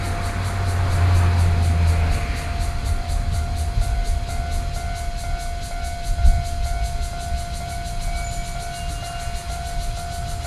Zhonghua Rd., Hualien City - Train traveling through
In large trees, Traffic Sound, Cicadas sound, Train traveling through